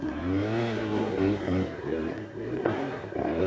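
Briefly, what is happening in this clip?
Yamaha XT225 dual-sport motorcycle's single-cylinder four-stroke engine running under load on a trail, the revs rising and falling again and again.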